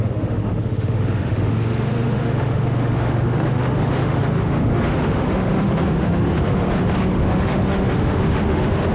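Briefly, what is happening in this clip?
Small motorcycle engine running while riding, under heavy wind buffeting on the microphone.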